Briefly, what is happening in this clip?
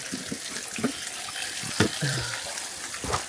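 Footsteps of hikers on a muddy forest trail.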